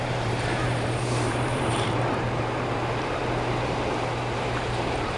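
Steady wind and moving river water, an even rushing noise with a constant low hum underneath.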